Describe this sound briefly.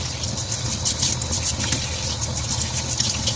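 Tap water running into a stainless steel sink while soaked, spiny dried sea cucumbers are scrubbed by hand with a small brush under the stream.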